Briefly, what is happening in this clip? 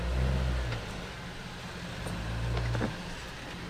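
Engine of a Corvair-bodied off-road rock crawler running at low speed as it climbs a sandstone ledge.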